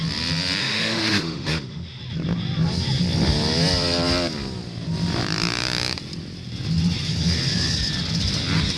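Dirt bike engines revving on a dirt track, the pitch climbing and falling several times as the bikes accelerate and back off.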